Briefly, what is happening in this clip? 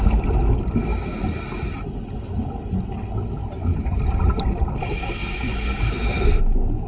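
Underwater sound of a scuba diver breathing through a regulator.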